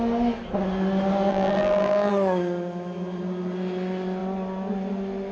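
Hillclimb race car engine at high revs with a quick upshift about half a second in. The note climbs, drops sharply about two and a half seconds in as the car passes, then holds a steady lower tone as it goes away.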